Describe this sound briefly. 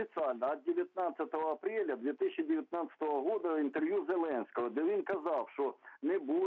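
A caller talking without pause over a telephone line, with the thin, narrow sound of a phone call.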